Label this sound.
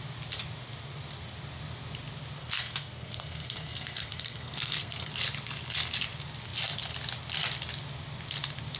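foil wrapper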